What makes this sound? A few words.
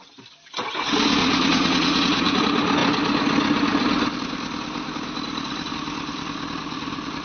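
diesel engine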